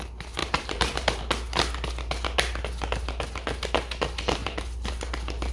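A deck of tarot and oracle cards being shuffled by hand: a run of quick, irregular light taps and flicks of card against card.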